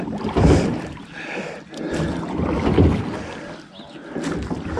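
A small rowboat being rowed: oars dipping and pulling through the water, with a few soft knocks along the way.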